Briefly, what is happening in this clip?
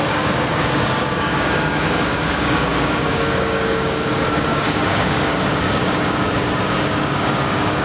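Diesel locomotive engines of an FS D 345 and D 445 pair running during shunting, a steady loud mechanical sound with several sustained tones that drift slowly up and down in pitch.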